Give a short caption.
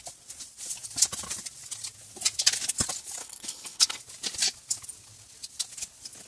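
Cables and plastic plugs being handled and rummaged through, making rustling and irregular sharp clicks and taps.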